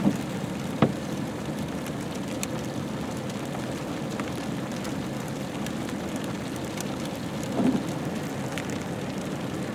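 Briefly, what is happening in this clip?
Freezing rain and sleet falling steadily, a continuous hiss of precipitation on icy ground, with a scattering of short, sharp louder taps from pellets or drops striking close by.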